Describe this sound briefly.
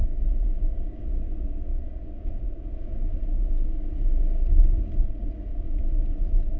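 Storm wind buffeting a wooden barn owl nest box and its microphone: a deep, gusty rumble that swells and fades irregularly.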